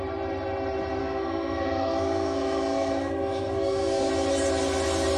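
Freight diesel locomotive's multi-chime air horn held in one long steady blast as the train comes toward the grade crossing, getting louder. The locomotive's engine and wheel noise rise near the end as it draws close.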